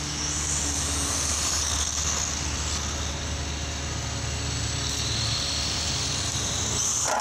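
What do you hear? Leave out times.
Brushless electric motor of a Losi Micro Desert Truck RC truck, a high-pitched whine that swells and fades again and again as the truck speeds past.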